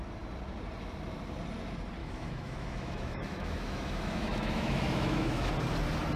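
Kenworth semi-truck's diesel engine pulling a loaded trailer through a turn and past close by, getting louder as it approaches and loudest about five seconds in.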